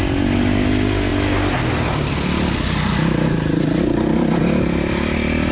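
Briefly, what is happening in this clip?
Dirt bike engine running under load on a trail, its pitch rising and falling as the throttle is worked.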